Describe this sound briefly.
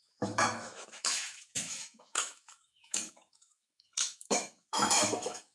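Close-up mouth sounds of a person eating rice and fried duck egg with the fingers.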